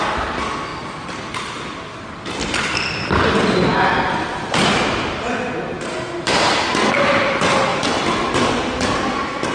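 Badminton rackets striking a shuttlecock during a rally, a series of sharp cracks at irregular spacing, some coming in quick runs, heard in a large sports hall.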